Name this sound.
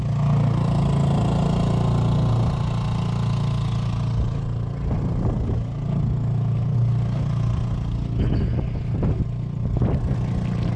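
boat motor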